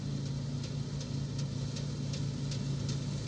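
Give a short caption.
Laverda M305 combine harvester working through standing wheat: a steady engine drone with a fast, even mechanical clatter over it, growing louder as the machine comes closer.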